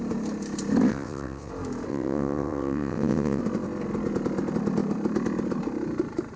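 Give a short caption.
Enduro dirt bike engine running under changing throttle as it is ridden over rough trail, the pitch rising and falling.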